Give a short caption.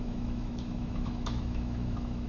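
Computer keyboard keys clicking: a handful of separate keystrokes as numbers are typed into a spreadsheet, over a steady low hum.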